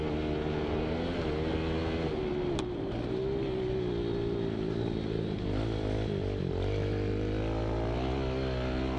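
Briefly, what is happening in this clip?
Kawasaki KLX110's small single-cylinder four-stroke engine heard from on board while riding, revving up and falling back again and again as the throttle is opened and closed.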